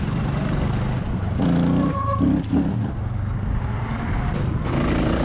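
Steady rumble of wind and tyres while riding an e-bike at speed, with a dirt bike's engine ahead revving up about two seconds in and again near the end.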